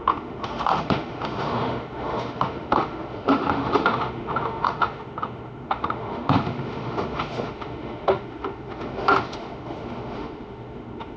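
Plastic LEGO pieces clicking and tapping as they are handled and pressed onto a model, an irregular scatter of small clicks, the sharpest about six and a half and nine seconds in.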